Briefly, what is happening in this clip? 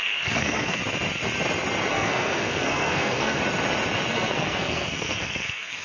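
Handheld electric marble cutter with a diamond blade cutting granite border strips.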